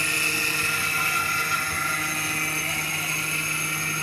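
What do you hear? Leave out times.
6090 stone CNC router cutting a ring into a stone slab: the spindle runs steadily, a constant hum with several held tones over a grinding hiss from the bit in the stone.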